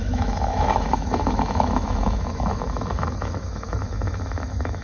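Hot water poured from an electric kettle into a glass mug of instant coffee and sugar. The pour starts about half a second in as a steady trickle with small splashes, filling the mug.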